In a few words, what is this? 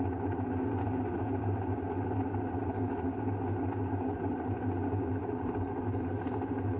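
washing machine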